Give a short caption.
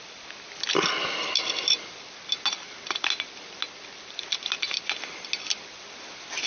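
Screwdriver clicking and scraping against the metal of a die-cast toy, levering open the pinched jaws that hold its rear axle. Light metallic clicks and scratches come in uneven bursts.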